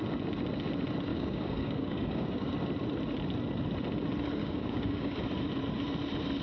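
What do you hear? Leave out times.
Steady wind rush and road noise on a bike-mounted action camera's microphone during a road-bike descent at about 30 mph.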